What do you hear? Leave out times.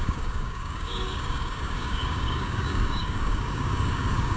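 Motorcycle running along the road with steady engine, wind and road noise.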